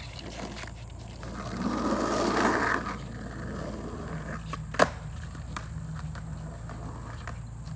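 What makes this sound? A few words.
skateboard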